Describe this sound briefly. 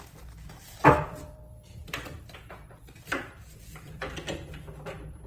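Tarot cards being shuffled and handled: a run of short rustles and clicks with scattered sharper taps.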